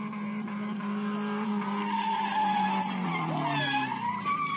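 A car drifting on asphalt, its tyres squealing in wavering high tones over the engine held at high revs. The engine note falls about three seconds in.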